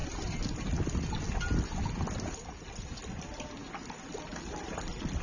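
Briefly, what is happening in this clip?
Heavy rain pouring steadily, with gusts of wind buffeting the microphone.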